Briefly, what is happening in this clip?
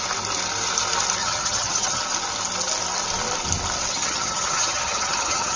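Batter-coated potato pieces deep-frying in hot oil.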